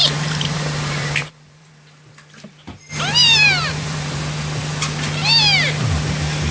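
Young Burmese kittens mewing: three short high-pitched mews, each rising then falling in pitch, one at the start, one a little past two and a half seconds in and one about five and a half seconds in, over a steady low hum.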